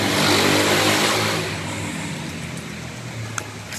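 A motor vehicle's engine running nearby, a low steady drone that slowly fades away, with one light click near the end.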